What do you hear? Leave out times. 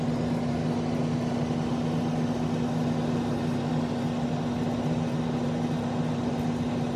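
Steady mechanical hum with one strong constant tone, unchanging throughout, like a motor or appliance running.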